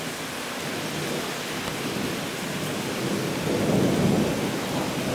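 Steady summer downpour hissing, with a low roll of thunder swelling about three and a half seconds in and fading away near the end.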